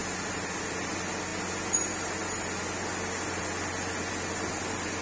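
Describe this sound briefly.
Shrink-wrap heat tunnel running: its blower and motors make a steady hum with a rush of air.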